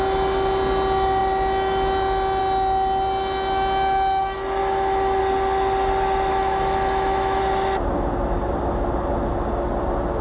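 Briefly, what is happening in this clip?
Table-mounted router running at full speed with a back-cutting bit, a loud steady high whine that starts abruptly, while a sample raised panel's edge is cut to fit a quarter-inch groove.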